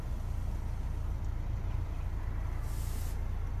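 Toyota Corolla 1.4 D-4D four-cylinder turbodiesel idling, a steady low rumble heard from inside the cabin, with a brief hiss about three seconds in.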